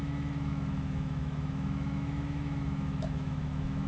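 Steady low hum of room tone with one faint click about three seconds in.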